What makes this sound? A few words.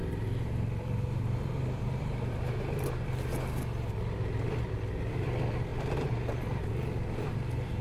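motorcycle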